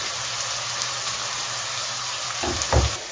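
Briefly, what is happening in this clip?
Knife chopping an onion on a plastic cutting board.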